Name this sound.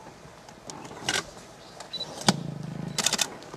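camera shutter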